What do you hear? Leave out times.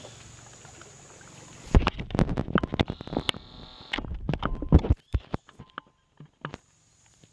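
A canoe being paddled.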